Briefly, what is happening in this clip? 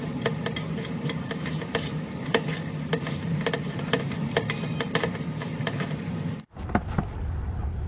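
Hands squeezing and tossing shredded cabbage with flour in a steel bowl, making many small, irregular crackling clicks as the batter for cabbage fritters is mixed.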